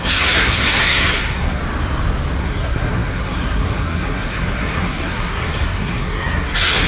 四知四村, Hsinchu City - Construction site
Site construction sound, traffic sound, Binaural recordings, Sony PCM D100+ Soundman OKM II